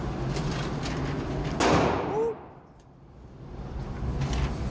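A single loud gunshot about two seconds in at an indoor range, over a steady low hum; the sound dips away for about a second after it before the hum returns.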